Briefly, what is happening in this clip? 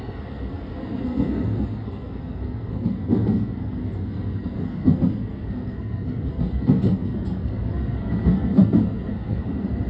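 Running noise heard inside a JR West 223 series 2000-subseries trailer car (SaHa 223), which has no motors. The wheels rumble steadily on the rails.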